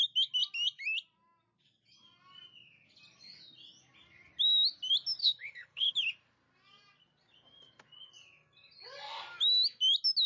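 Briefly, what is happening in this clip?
Oriental magpie-robin (kacer poci) singing.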